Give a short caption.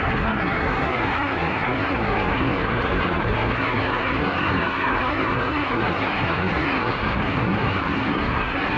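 Dassault Falcon 2000LX business jet's twin turbofan engines running steadily as the jet rolls on the ground: an even rush of jet noise with a faint high whine over it.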